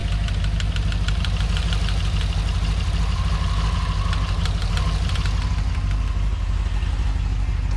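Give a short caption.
GM LS V8 engine in a VW Beetle idling steadily through its newly installed mufflers.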